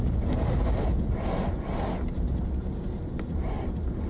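Steady low rumble of a moving car's road and engine noise, picked up by a dash camera with wind buffeting the microphone, with a light click about three and a half seconds in.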